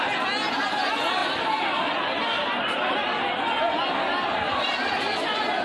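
A large crowd of people talking over one another, a steady loud hubbub of many voices with no single speaker standing out.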